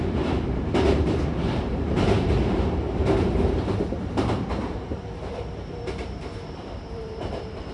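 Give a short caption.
Hankyu 9000-series electric train heard from inside the car, wheels clacking over rail joints and points.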